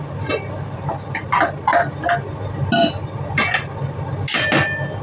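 Several sharp clinks and knocks of glass and stainless steel kitchenware as a bowl and jars are handled; the loudest, near the end, rings briefly.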